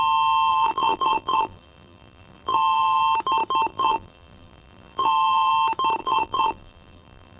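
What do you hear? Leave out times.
Computer BIOS speaker beeping during the power-on self-test, in a repeating pattern.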